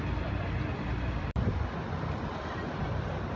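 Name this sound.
engine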